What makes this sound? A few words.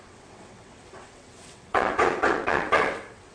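banging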